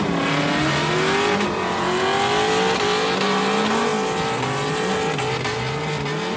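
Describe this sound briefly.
Drift car engine revving up and down hard through a drift run.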